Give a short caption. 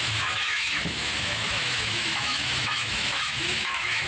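Chicken, onion, bell pepper and zucchini noodles sizzling on a hot steel Blackstone griddle as a metal spatula stirs, tosses and scrapes them across the flat top. A steady low rumble runs underneath.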